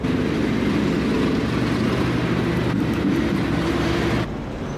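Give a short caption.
Steady mechanical running noise.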